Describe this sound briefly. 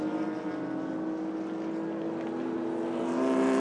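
Ford GT40 Mk1's Ford small-block V8 at racing speed, heard from the cockpit. The revs climb and drop back at each gear change, several times.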